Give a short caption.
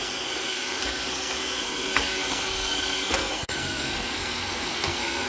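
Xiaomi Robot Vacuum S10 running: a steady fan whir and hiss with a few whining tones.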